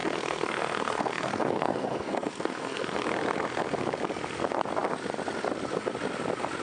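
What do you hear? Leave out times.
Motorcycle engine running under way, with heavy wind noise on the bike-mounted camera's microphone.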